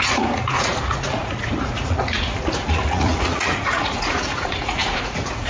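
Dogs chewing and mouthing handed pieces of fruit and vegetables: faint, scattered wet clicks and crunches, with a few sharper ones.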